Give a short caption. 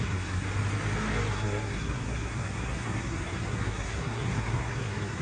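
Steady vehicle engine and road noise with a heavy low rumble.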